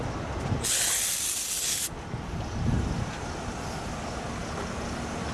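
A loud hiss about half a second in, lasting just over a second and cutting off sharply, over steady outdoor background noise.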